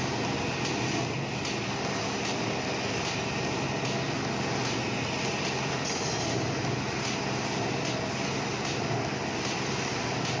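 Twin outboard motors of a speedboat running steadily at speed, a constant low drone over the rush of churning wake water.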